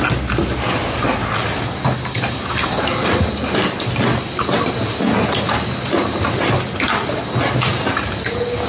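Close-up eating sounds of dal bhat eaten by hand: wet chewing and mouth smacks, with scattered short clicks and taps of fingers and a spoon against plate and bowl.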